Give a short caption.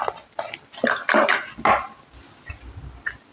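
Hands handling boxes and their packaging: a scatter of light knocks, taps and rustles.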